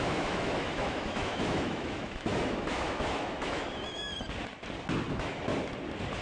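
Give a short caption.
Firecrackers packed inside a burning Ravan effigy going off in a long, dense barrage of rapid bangs and crackling.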